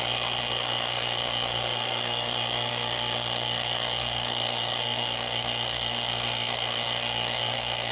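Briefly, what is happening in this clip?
Parkside 20 V cordless compressor switching on and running steadily, its motor and piston pump giving a continuous buzzing drone as it inflates a flat motorcycle tyre. The pitch sinks slightly as the tyre pressure builds.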